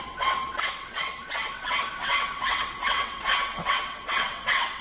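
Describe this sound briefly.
Spider monkeys calling.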